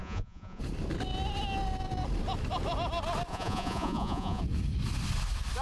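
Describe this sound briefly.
Wind buffeting an action camera's microphone while skiing at speed, mixed with skis sliding over snow: a loud, steady rush with a few brief dips.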